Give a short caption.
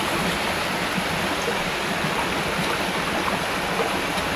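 Water of a shallow rocky stream rushing steadily over stones.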